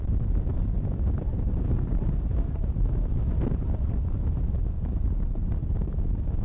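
Acura NSX's mid-mounted V6 running under load on a race track, heard from inside the cabin as a loud, steady low rumble mixed with road and wind noise buffeting the microphone.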